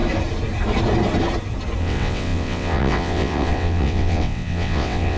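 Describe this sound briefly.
Pivot Switchblade mountain bike being ridden fast down a rough dirt trail: tyres crunching over dirt and stones, with constant chain and frame rattle and a low rumble.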